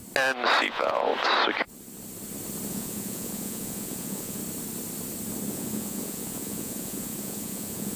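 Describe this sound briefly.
Steady, even drone of a Cirrus SR22 G3's six-cylinder Continental engine, propeller and airflow heard inside the cockpit in flight.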